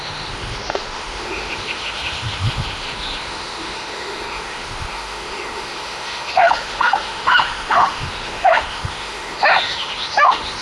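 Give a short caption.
Hunting hounds barking on a hare's trail: a long run of about twenty irregular barks.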